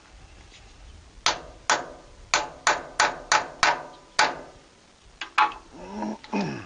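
A hand hammer strikes metal on the engine head of a 1924 Fordson Model F, knocking at a rust-seized spark plug to break it loose. There are eight sharp, ringing blows starting about a second in, roughly three a second, then two more a second later.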